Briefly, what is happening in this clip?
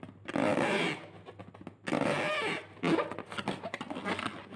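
Hands rubbing and squeezing an inflated latex balloon.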